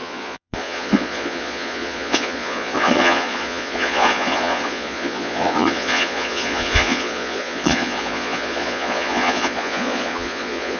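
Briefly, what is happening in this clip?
Shallow stream running steadily over stones.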